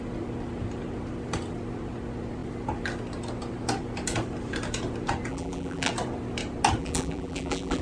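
Scattered light clicks and taps at an uneven pace over a steady low hum, all faint.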